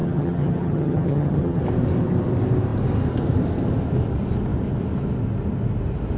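Engine and road noise from inside a moving vehicle in city traffic: a steady low rumble.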